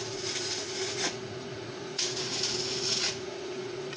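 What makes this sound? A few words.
welding arc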